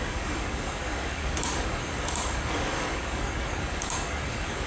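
Three faint computer mouse clicks, spaced a second or so apart, over near-silent room tone.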